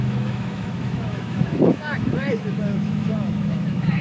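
A vehicle engine idling with a steady low hum, and voices talking briefly around the middle.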